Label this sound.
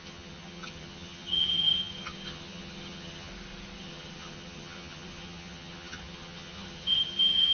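beep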